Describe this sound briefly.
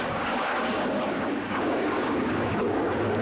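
A CF-18 Hornet's twin General Electric F404 turbofan engines at takeoff power as the jet lifts off and pulls into a steep climb: a loud, steady jet noise.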